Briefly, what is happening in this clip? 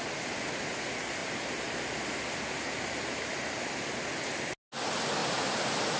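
Shallow rocky river rushing and splashing over stones in small rapids, a steady noise of running water.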